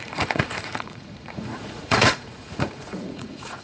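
Shrink-wrapped plastic DVD cases being handled and shuffled: crinkling plastic wrap and light clicks of the cases, with one louder clack about two seconds in.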